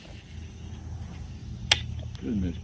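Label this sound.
insects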